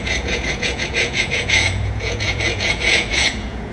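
Emery cloth strip rubbed back and forth on an International Harvester 1066 tractor's steel rear axle shaft, about six quick scraping strokes a second, stopping about three and a half seconds in. It is scouring off rust and buildup where the wedges sat, to clean the surface the axle seal rides on.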